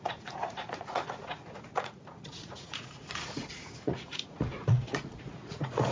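A Big Shot die-cutting machine being moved and set down on a tabletop: scattered knocks and clicks with short scraping slides, the sharpest knock about four and a half seconds in.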